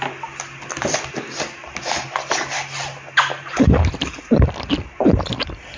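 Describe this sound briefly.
A small child drinking from a plastic bottle held close to the microphone: small clicks and mouth sounds.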